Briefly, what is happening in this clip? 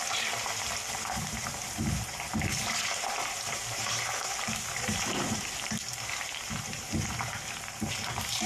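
Chopped onion, ginger-garlic paste and freshly added tomato sizzling in hot oil in a wok, stirred with a spoon that scrapes and knocks against the pan now and then.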